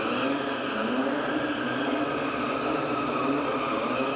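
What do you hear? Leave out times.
A car engine revving hard, its pitch repeatedly rising and falling, with tires skidding as the car drifts through its own tire smoke.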